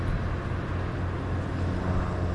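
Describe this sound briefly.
Street traffic: a motorcycle passes close by.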